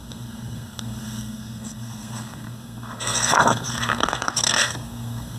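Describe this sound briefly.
A faint steady low hum.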